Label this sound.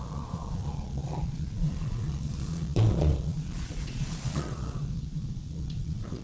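room tone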